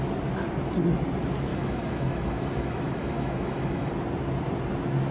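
A person chewing a soft corn-masa gordita with the mouth closed, faint wet mouth sounds over a steady low electrical hum in a small kitchen.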